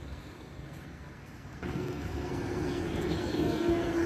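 Street traffic, with a city bus going by. It is quiet for the first two seconds, then louder with a steady engine hum, and a few short bird chirps come near the end.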